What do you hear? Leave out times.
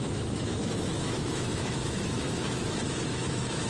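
Motorcycle tricycle's engine running steadily as it rides, with a constant rushing road and wind noise.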